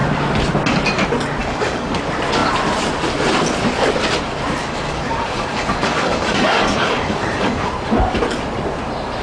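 Handling noise as an AutoPulse chest-compression band is fitted and fastened around a CPR manikin: rustling and scraping of the band and straps with small knocks, and two sharp clicks, about half a second in and about six and a half seconds in.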